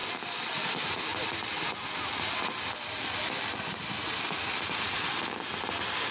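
Fireworks display: a dense, steady crackle of bursting shells with many sharp pops and bangs scattered through it.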